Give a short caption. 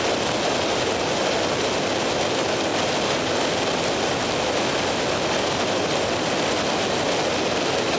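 Skyranger microlight's engine and propeller running steadily in cruise, with a constant rush of air noise over them and no change in power.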